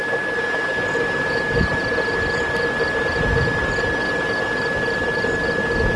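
Night-time outdoor ambience: a constant thin high tone over a low hum, with a faint rapid chirping several times a second that starts about one and a half seconds in. Low rumbling swells, like wind on the microphone, come and go.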